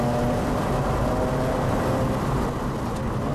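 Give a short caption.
Mazda RX-8's rotary engine running hard at track speed, heard from inside the car over a steady rush of road and wind noise.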